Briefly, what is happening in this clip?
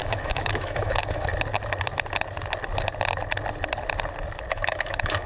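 Mountain bike descending a rough, stony forest trail: a continuous rumble of tyres over loose stones and roots, with steady rattling and knocking from the bike.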